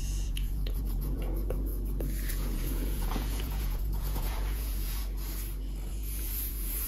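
Felt-tip pen scribbling on paper: quick, irregular back-and-forth colouring strokes with small ticks of the tip, over a steady low hum.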